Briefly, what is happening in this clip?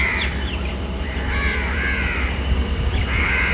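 Crows cawing repeatedly: about a dozen short, harsh calls, some single and some in quick pairs, over a low steady rumble.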